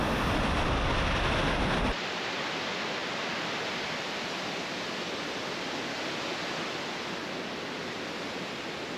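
Waterfall rushing: a steady, loud wash of noise with a few short gliding pitched calls over it near the start. About two seconds in it cuts off abruptly to a much quieter, steady faint hiss.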